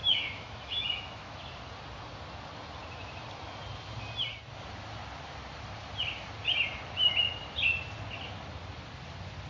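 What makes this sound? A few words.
bird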